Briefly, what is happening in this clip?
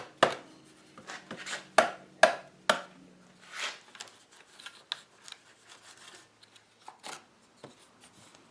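Hammer knocking on the frame of a mahogany chair to drive a glued joint at the back apart.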